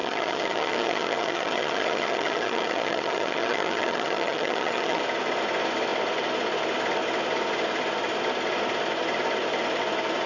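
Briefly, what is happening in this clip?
Film projector running: a steady mechanical whirr and clatter that does not change.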